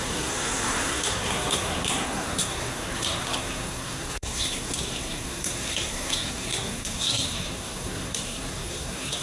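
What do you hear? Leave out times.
Small brass and steel Meccano gears of a hand-turned differential model clicking and ticking irregularly as they mesh, over a steady hiss.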